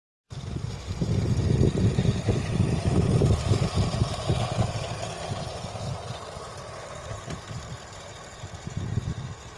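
Tri-ang/Novo Big Big Blue Flier Hymek toy diesel locomotive running along garden track: its motor running and wheels rattling over the rails. It is loudest as it passes close and fades as it moves away.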